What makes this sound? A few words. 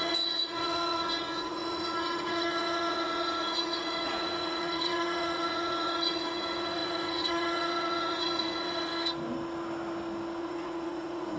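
CNC router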